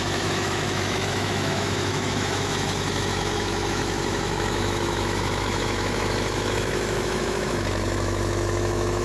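Terex TLB 844S backhoe loader's diesel engine running steadily as the machine drives with a loaded front bucket, a steady whine riding over the engine note. About seven and a half seconds in, the low engine sound deepens and grows a little louder.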